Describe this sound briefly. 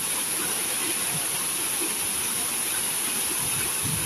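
Curtain fountain pouring water from the rim of its round canopy into a shallow pool: a steady, even rush of falling and splashing water.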